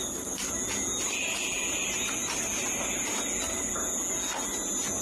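Three soft clicks of playing cards being handled and laid down, about two seconds apart, over a faint steady hiss with a thin high tone.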